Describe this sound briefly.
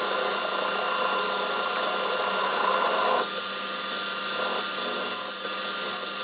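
Metal lathe running.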